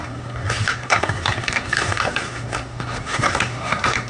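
Heavy coffee-dyed paper crunching and crackling as it is folded and creased by hand, in a quick irregular run of crisp crackles. The crunch is the sign of thick, good-quality paper.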